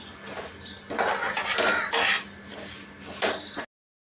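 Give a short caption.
Spoon stirring fennel and fenugreek seeds as they dry-roast in a pan, scraping and clinking against the pan with the seeds rattling.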